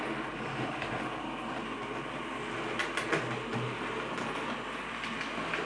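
00 gauge model train running past on the track, a steady whirr and rattle of its motor and wheels, with a few sharp clicks about three seconds in.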